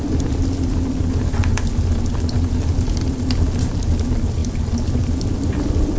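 Steady low wind rumble with a howling tone that sinks and then rises again, under scattered sharp crackles of a wood fire.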